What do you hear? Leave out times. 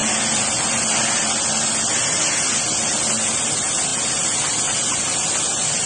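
Automatic rotary bottle rinsing and filling machine running: a steady, loud rushing hiss of water and air, with machinery noise underneath.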